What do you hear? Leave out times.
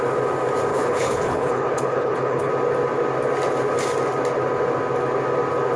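A metal spoon clinking now and then against a jar and a pan as fried onions are scattered over layered biryani rice.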